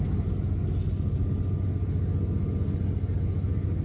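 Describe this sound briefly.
Tour boat's engine running steadily with a deep drone as the boat turns back across the river.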